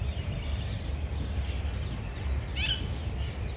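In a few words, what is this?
parakeet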